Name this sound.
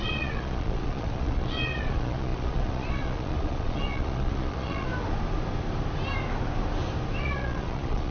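kitten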